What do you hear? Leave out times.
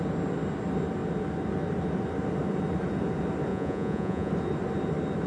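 Jet airliner's turbofan engines at takeoff power heard inside the cabin, a loud steady noise.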